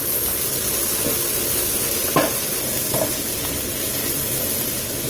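Diced vegetables and scrambled egg sizzling in an oiled pan while a wooden spatula stirs them, with two brief knocks, a little over two seconds in and about a second later.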